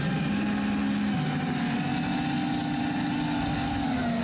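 Drone's electric motors and propellers humming steadily as it flies low, heard from its onboard camera, with small shifts in pitch. Near the end the steady hum breaks off into wavering, sliding tones as the drone begins to go out of control.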